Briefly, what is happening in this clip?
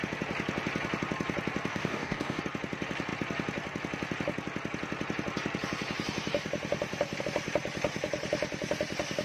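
Large table-mounted circular saw ripping planks of mindi wood, with the engine that drives it running steadily underneath in rapid even pulses.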